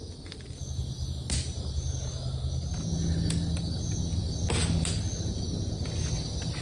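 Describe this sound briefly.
Steady, pulsing high insect chorus, with the rustle and handling of tent fabric as a tent is unrolled and spread out.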